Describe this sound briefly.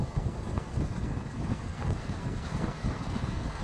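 Four-wheel drive rolling along a gravel road: a steady rumble of tyres crunching over the gravel, with wind buffeting the microphone.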